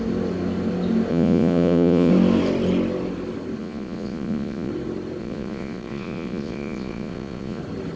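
A vehicle's engine hum that swells to its loudest about one and a half seconds in and then fades, as of a vehicle passing by.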